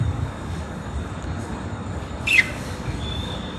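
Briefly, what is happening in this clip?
Budgerigars chirping.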